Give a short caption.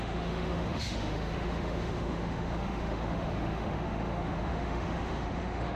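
Go-kart heard from on board while driving: a steady low rumble with a motor whine that rises and falls with speed.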